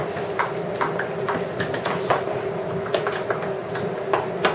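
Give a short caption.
Puppies playing on a hard tile floor.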